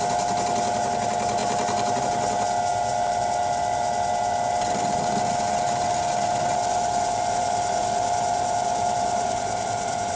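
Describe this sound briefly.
Vintage Karger metal lathe running at speed with a steady whine while a carbide insert takes a facing cut across a round workpiece in the chuck.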